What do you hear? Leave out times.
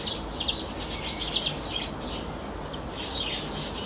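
Small songbirds chirping and twittering in a dense, continuous chorus of short high calls.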